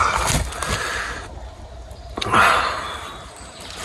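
A person breathing out close to the microphone, a sigh-like exhale swelling about two and a half seconds in and fading away, after a short click near the start.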